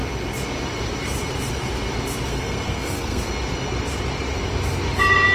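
Fleet P metro train standing at a platform with its doors open, giving a steady low hum. About four and a half seconds in, a loud, steady high-pitched door-closing warning tone starts.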